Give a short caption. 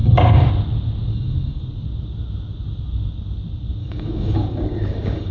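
A few short, widely spaced metal clicks and knocks from a wrench slowly tightening the screw of a ball joint separator.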